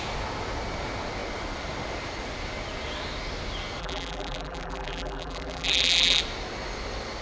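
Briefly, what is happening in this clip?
Azure-winged magpies giving three harsh, rasping calls.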